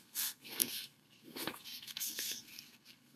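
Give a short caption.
A sheet of paper rustling and crinkling in irregular bursts as it is handled close to the microphone.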